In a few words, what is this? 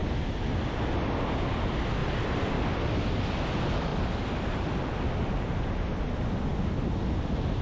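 ocean surf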